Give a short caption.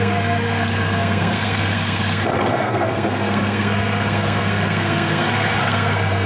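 A Caterpillar 345B long-reach excavator's diesel engine running steadily while it digs gravel, with higher whining tones that come and go as the boom and bucket move.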